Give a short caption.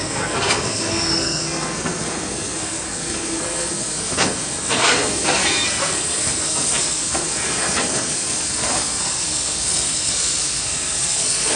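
Queensland Rail BB18¼ class steam locomotives rolling slowly along a station platform: a steady hiss of steam, with a few brief high wheel squeals and irregular knocks from the moving train.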